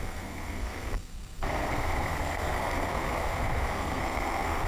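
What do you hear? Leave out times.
Shallow creek running over rocks in riffles, a steady rushing of water.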